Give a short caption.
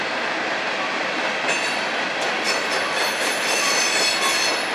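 Freight train of coal hopper cars rolling past with a steady rumble of wheels on rail.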